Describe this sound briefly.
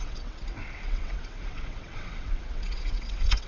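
Wind rumbling on the microphone.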